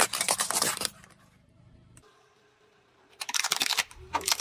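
Car tyre crushing brittle objects, a dense crackling and snapping of things breaking under the wheel. It comes in bursts: one in the first second, then after a quiet lull two more, about three and a half seconds in and near the end.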